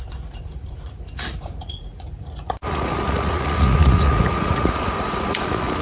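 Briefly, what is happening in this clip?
Great Pyrenees puppy crunching dry kibble from a bowl, a few sharp crunches over a quiet background.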